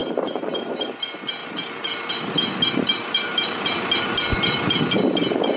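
Level crossing warning bell ringing in rapid, evenly spaced strikes, several a second, while the boom gates are down and a train is due. A low rumble rises and falls underneath.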